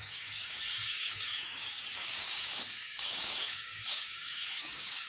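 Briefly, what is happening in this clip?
Stick (shielded metal arc) welding on steel pipe.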